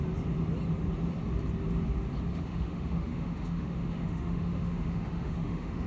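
Airliner engines and cabin noise heard from inside the cabin while the plane taxis: a steady hum with a low drone running through it.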